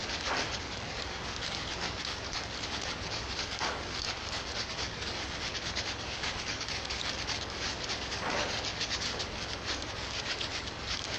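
Foundry moulding sand being sieved into a wooden casting flask: a steady patter and hiss of falling grains, with many small ticks and rustles.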